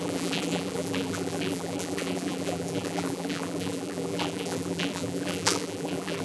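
Chalk writing on a blackboard: short, irregular taps and scratches, a few a second, with one sharper click near the end, over a steady low hum.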